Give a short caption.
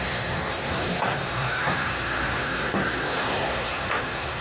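Corded electric dog-grooming clippers running steadily with a constant hum as they clip a small dog's coat.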